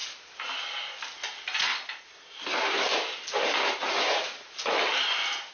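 A hand tool scraping and clinking against a container: a few sharp clinks, then two longer scrapes about two and a half and four and a half seconds in.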